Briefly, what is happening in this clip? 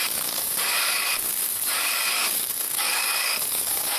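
Ultrasonic vibrating sieve machine running.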